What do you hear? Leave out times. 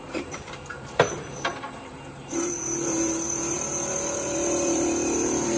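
A few light knocks as the crank handle of a vertical glass drilling machine is worked.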